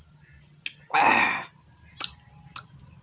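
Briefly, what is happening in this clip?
Close-miked chewing of watermelon.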